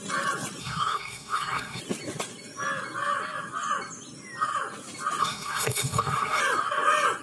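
A crow cawing in a run of about a dozen harsh calls, with one sharp tap about five and a half seconds in as the loudest sound.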